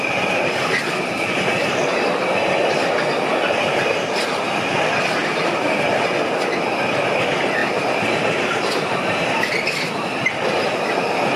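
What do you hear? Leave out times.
DRS Class 66 diesel locomotive passing close by.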